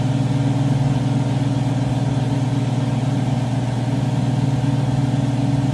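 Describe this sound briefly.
Metal lathe running.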